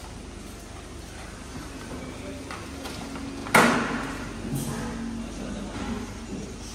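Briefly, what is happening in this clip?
Haval H9's engine idling with a steady low hum.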